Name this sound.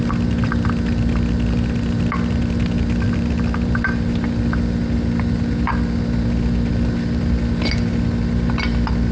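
brake caliper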